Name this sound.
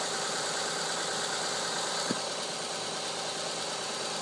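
car engine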